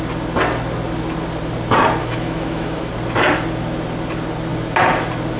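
Metal spoon clinking against the rim of a metal measuring cup four times, about every second and a half, as sifted flour is spooned in.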